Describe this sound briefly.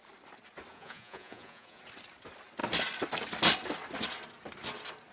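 Household furniture, shelves and glass cabinet doors rattling and knocking under earthquake shaking.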